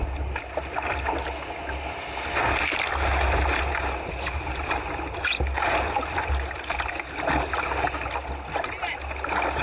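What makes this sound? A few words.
rapids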